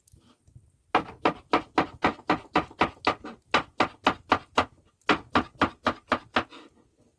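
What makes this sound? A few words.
knife chopping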